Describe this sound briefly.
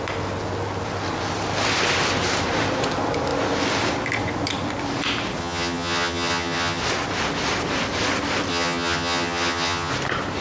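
Ratchet wrench clicking in a fast, even run as a bolt on a manual gearbox housing is turned.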